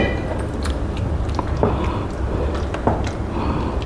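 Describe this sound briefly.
Steel spoon mixing curd into cooked rice in a stainless steel bowl: soft wet squelching, with a few clinks of the spoon against the bowl.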